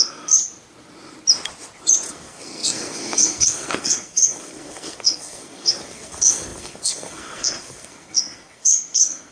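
A small songbird singing: short, high chirps repeated about every half second, with a few faint knocks in between.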